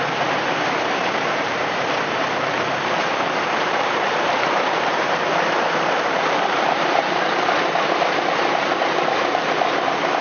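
Steady background noise of vehicle engines running among parked trucks, with no single event standing out.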